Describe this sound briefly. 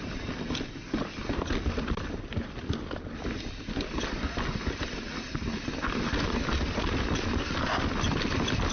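Mountain bike descending a rocky dirt trail: tyres rolling and crunching over dirt and rock, with the chain and bike rattling in constant quick clicks and knocks over a low rumble.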